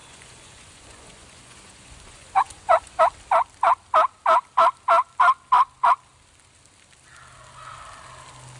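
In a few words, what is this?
turkey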